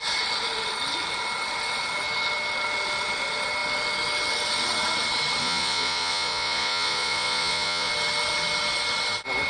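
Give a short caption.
Dental surgical suction tip hissing as it draws air and fluid from the mouth, with a faint steady whine beneath.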